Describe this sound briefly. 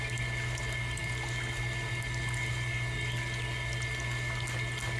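Small electric motor running steadily, driving the belt and rollers of a miniature roller press.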